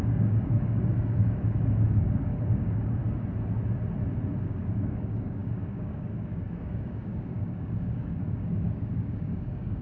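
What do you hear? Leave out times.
Steady rumble of tyres and engine heard inside a Kia Seltos's cabin while driving on a highway.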